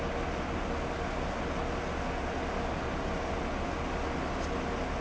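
Steady drone of an idling bus engine close by, with a constant low rumble and a faint steady tone over it.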